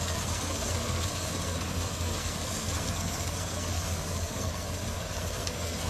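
Yanmar AW70GV crawler combine harvester's diesel engine running steadily under load as the machine moves, a deep, even hum with a hiss over it.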